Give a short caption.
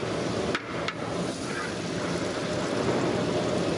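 Sliced onions frying in hot oil in a large aluminium pot, a steady sizzle, with a metal ladle knocking and scraping against the pot as they are stirred.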